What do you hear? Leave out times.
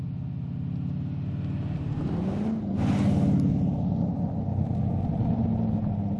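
C6 Corvette Grand Sport's 6.2-litre V8 running as the car drives toward and past.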